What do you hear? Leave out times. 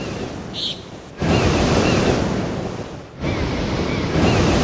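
Sea surf washing onto a beach.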